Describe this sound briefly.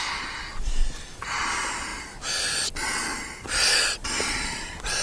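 Podhale bagpipe (koza) being blown up through its blowpipe, about ten breathy puffs of air going into the bag.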